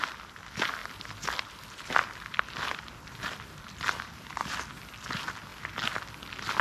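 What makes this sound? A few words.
footsteps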